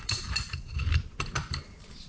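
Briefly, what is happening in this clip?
Hand tools being handled: a steel adjustable wrench and a strap wrench clicking and clinking against a torque wrench's metal end cap. The sound is a run of irregular light clicks and clinks, some with a short metallic ring.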